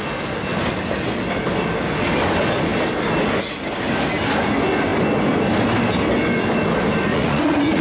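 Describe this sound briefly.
Freight train of intermodal spine cars loaded with 53-foot trailers rolling past: a steady, loud rumble of steel wheels on the rails.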